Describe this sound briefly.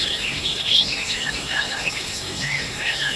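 Many small birds chirping continuously, with short high calls overlapping one another and no pause.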